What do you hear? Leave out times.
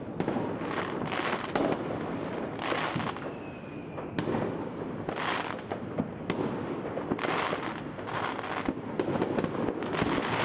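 Many fireworks and firecrackers going off all over at once: a dense, continuous crackle of pops and bangs.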